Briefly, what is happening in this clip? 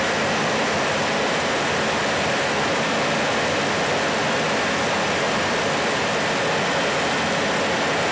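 Steady rushing noise inside a jet aircraft's cockpit: airflow over the canopy mixed with engine noise, with a faint high steady whine, unchanging through a bank and a low-level pass.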